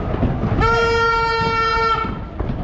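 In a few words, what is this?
horn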